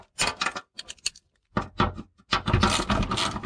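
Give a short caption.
Irregular metallic clicks and scrapes as bolts are loosened and spun out by hand from a car's sheet-metal inner fender panel.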